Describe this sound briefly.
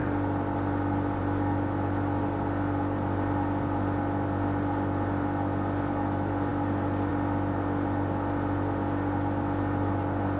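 Tram standing with a steady electrical hum.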